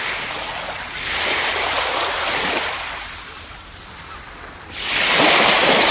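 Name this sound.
ocean waves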